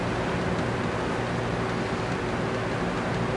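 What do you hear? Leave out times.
Steady room background: an even hiss and hum with a faint, constant low tone, and no distinct events.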